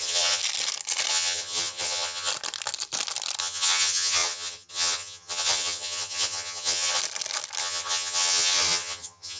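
Small clear plastic bag crinkling and rustling as it is handled and opened by hand, a dense run of crackles that stops near the end.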